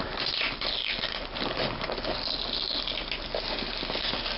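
Hands picking at and pulling packing tape and cardboard flaps on a shipping box, a busy crinkling and scraping with small clicks, loudest in the first second or so.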